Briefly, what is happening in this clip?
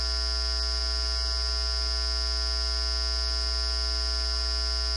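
Steady electrical buzz and hum in the sound system or recording chain: a strong low hum with a high whine and many steady tones between them.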